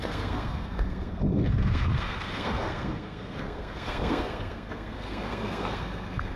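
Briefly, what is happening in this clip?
A sightseeing boat's engine running on the lake as a low steady hum, under wind buffeting the microphone.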